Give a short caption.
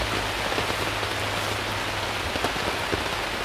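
Steady rain falling, with many individual drops ticking close by, over a steady low hum.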